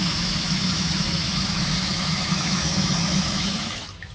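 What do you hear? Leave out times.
Water rushing hard through a stainless steel float valve into a plastic water tank while the float is held down.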